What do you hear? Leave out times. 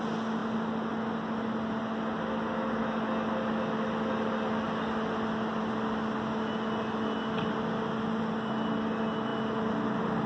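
CPTM Series 9000 electric train standing at the platform, its onboard equipment giving a steady hum over a constant rush of fans.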